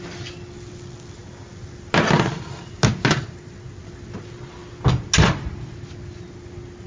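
Kitchen clatter: sharp knocks and clunks, five in all. There is one about two seconds in with a short ringing tail, a quick pair about a second later, and another pair around five seconds in, over a faint steady hum.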